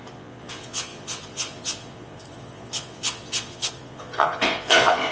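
Chef's knife chopping green onions on a thick wooden butcher-block board: about three sharp knife strokes a second in two short runs, then a louder, quicker flurry of chopping near the end.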